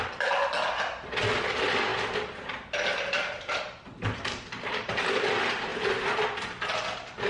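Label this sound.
ice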